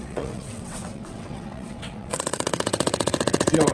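Radial shockwave therapy applicator with a D20-S transmitter head firing into a slab of beef: a rapid, even machine-gun clicking that starts suddenly about two seconds in, at the set 15 pulses a second.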